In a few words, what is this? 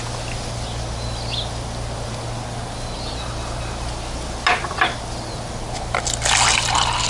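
pouring liquid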